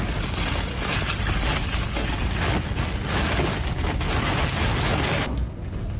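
A thin plastic bag crinkling and rustling steadily as hands open and handle it, stopping near the end.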